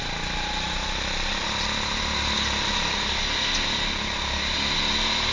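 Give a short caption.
Go-kart engine running steadily at speed, with the rumble and noise of the kart rolling around the track.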